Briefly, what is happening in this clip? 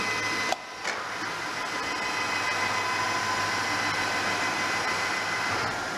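Deckel FP 42 universal tool milling machine running: a steady whirring noise with gear whine.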